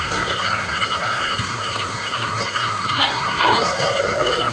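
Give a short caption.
Night insects chirping.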